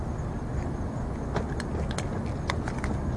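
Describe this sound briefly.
Cats crunching dry kibble.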